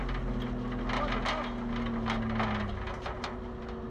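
A 1989 Toyota 4Runner converted into an airsoft vehicle runs at low speed along a rough dirt track, its engine a steady hum. From about a second in, a scatter of sharp clacks and knocks sounds over the engine, then it thins out after about three and a half seconds.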